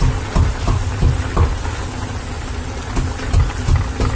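Ground-meat filling simmering and sizzling in a stainless steel frying pan, with a wooden spatula stirring tomato paste into it, its strokes giving irregular taps and scrapes against the pan.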